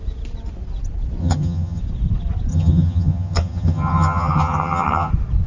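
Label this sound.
cow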